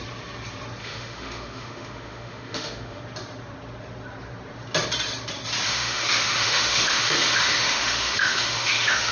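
A low steady hum, then from about halfway through, hot seasoned boil liquid poured from a saucepan into a stockpot, splashing and running, with a few knocks of the metal pots.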